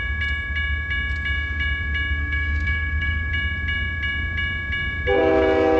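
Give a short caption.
BNSF diesel freight locomotive's multi-chime air horn sounding for a grade crossing.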